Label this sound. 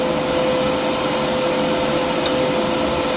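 welding arc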